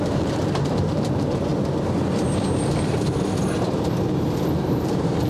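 Motorhome driving along a road: steady engine and tyre noise, with a faint high whine about halfway through.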